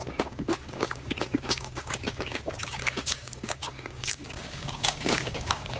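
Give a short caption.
Close-up crunching and chewing of hard-shell tacos, the crisp shells cracking between the teeth in many quick, irregular crunches, over a low steady hum.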